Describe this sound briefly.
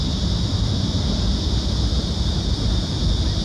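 Steady, high-pitched insect chorus droning without a break, over a low rumble.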